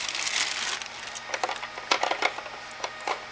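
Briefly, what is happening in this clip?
Plastic packaging bag crinkling and rustling in bursts as the robot vacuum's charging dock is handled and pulled out of it.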